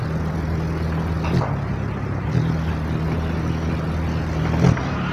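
Steady low hum of an engine running, with a faint click about one and a half seconds in and another near the end.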